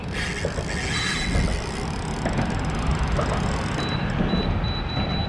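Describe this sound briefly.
Water sloshing against a kayak hull and wind rumbling on the microphone while a hooked fish tows the kayak.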